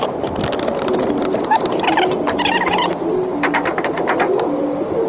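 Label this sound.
power tool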